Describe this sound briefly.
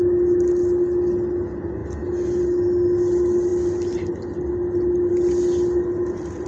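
A steady machine hum on one pitch.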